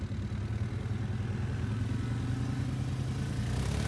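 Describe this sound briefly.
ATV engines running steadily, with a low even drone.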